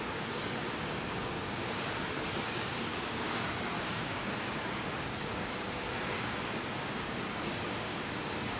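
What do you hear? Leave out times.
Aluminium extrusion press line running: a loud, steady rush of industrial machinery with a steady hum and a high whine over it.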